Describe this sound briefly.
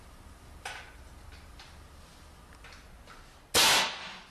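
Pneumatic nailer firing a threaded ballistic nail screw through insulation into a steel stud.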